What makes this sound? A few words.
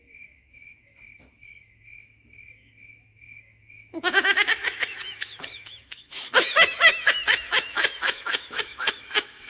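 cricket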